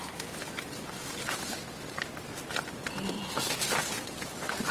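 Thin paper shopping bag being handled and turned over: faint paper rustles and light taps scattered through.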